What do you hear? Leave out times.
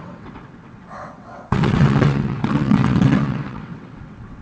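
Fireworks display.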